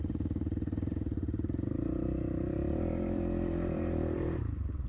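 Dirt bike engine running, its revs climbing from about two seconds in as it pulls up a steep bank, then dropping away sharply near the end.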